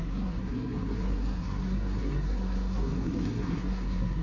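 HEPCO HLB95B backhoe loader's diesel engine running steadily under load while the backhoe digs, heard from inside the cab, with a thin steady whine over the deep engine note.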